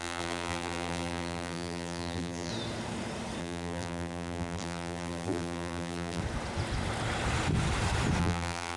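Small waves washing onto a sandy beach, the wash swelling about half a second in and again near the end, over a low steady hum. A few short high chirps come about two and a half seconds in, and wind bumps on the microphone near the end.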